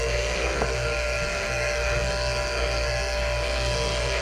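Corded electric dog-grooming clippers running steadily while trimming the fur on a dog's back paw pad.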